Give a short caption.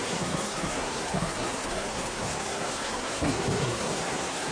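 Steady heavy rain with thunder rumbling low several times.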